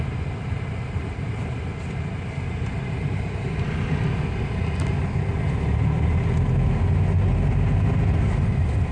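Car driving along town streets, heard from inside the car: a steady low rumble of engine and tyres on the road, growing a little louder about halfway through.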